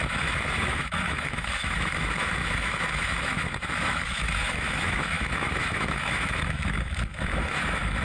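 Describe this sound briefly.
Snowboard sliding and carving down a snowy slope, heard from the board itself: a loud, steady rushing scrape of the board on snow mixed with wind on the microphone.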